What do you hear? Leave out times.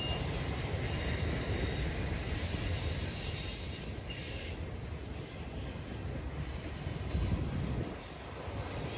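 Continuous welded rail train of rack cars loaded with steel rails rolling past: a steady rumble of wheels on the track with high wheel squeals now and then.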